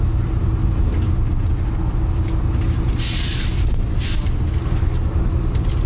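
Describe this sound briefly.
Volvo B9TL double-decker bus running, heard from inside the cabin, with a steady engine and road rumble. Over it.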